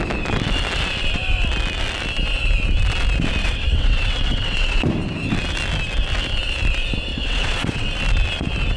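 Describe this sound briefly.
Fireworks going off close by.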